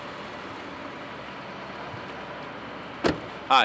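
A car door shutting once, a single sharp knock a little over three seconds in, over a steady outdoor hiss.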